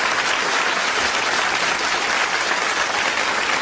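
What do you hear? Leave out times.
Studio audience applauding steadily, a dense clatter of many hands clapping.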